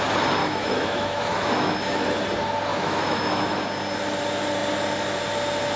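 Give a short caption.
Hoover Discovery bagless cylinder vacuum cleaner running at full power while its floor nozzle is pushed back and forth over carpet, the suction noise swelling with each stroke.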